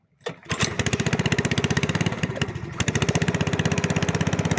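Long-tail boat's engine running under way: a rapid, even train of firing pulses that starts about half a second in.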